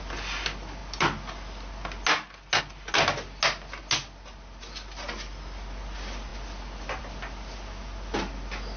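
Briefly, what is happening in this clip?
Plastic clips of a Toshiba C50 laptop's bottom case snapping loose as the cover is pried off by hand.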